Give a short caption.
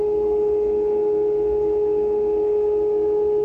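Cruse planetary scanner's stepper-motor table drive running through a continuous scan.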